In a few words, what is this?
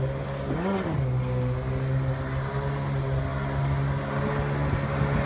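jet ski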